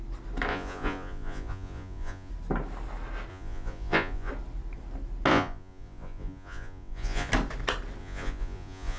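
A deck of tarot cards being cut and riffle-shuffled by hand on a wooden tabletop: light taps and slides of the cards, a sharp tap about five and a half seconds in, then a quick run of ticks over the last two seconds or so as the two halves are riffled together.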